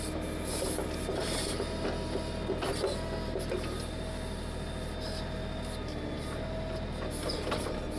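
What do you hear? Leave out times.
Kioti DK6010 tractor's diesel engine running steadily to drive the KB2485 backhoe's hydraulics, with a hydraulic whine that comes and goes as the arm moves.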